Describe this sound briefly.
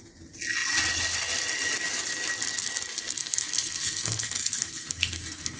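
Paniyaram batter sizzling in hot oil in the cups of a kuzhi paniyaram pan.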